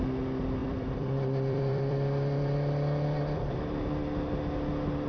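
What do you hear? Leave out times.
Honda CBR motorcycle engine running under way.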